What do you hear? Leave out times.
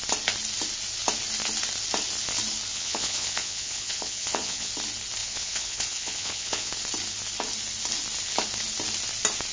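Chopped onions sizzling in hot mustard oil in a kadai.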